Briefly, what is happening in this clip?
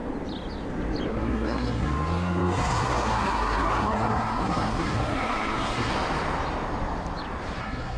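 A camouflaged Mazda SKYACTIV test sedan driving past on a track.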